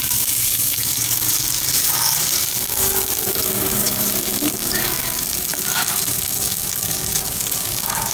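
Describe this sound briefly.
Butter sizzling in a frying pan as it melts and foams, over a low hum.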